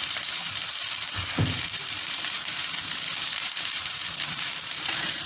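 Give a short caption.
Cooking fat melting and sizzling in a hot wok.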